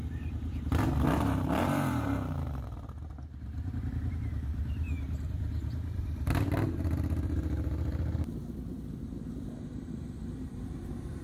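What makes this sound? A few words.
motorcycle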